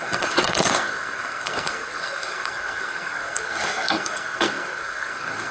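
Handling noise of backstitch being worked on a plastic cross-stitch canvas: a brief rustle about half a second in, then faint scattered clicks and rubbing as fingers hold and turn the canvas and needle.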